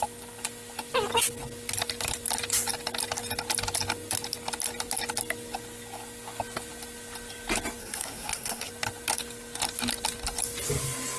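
Irregular metallic clicks and ticks, in bursts, from a wrench working the brake line fittings on the ABS brake module, over a faint steady hum.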